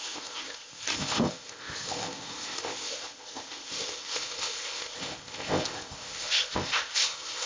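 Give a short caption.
Bubble wrap rustling and crinkling in irregular bursts as it is pulled away from a packed object in a cardboard box.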